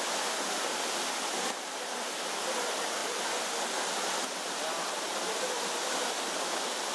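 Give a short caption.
Waterfall rushing steadily as several streams pour over rock ledges into a plunge pool.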